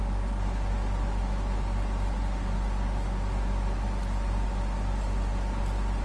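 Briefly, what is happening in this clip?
A steady low hum that does not change.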